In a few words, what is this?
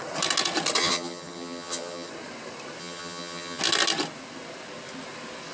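gunshot echo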